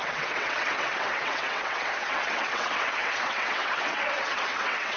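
Audience applauding: many people clapping at an even strength.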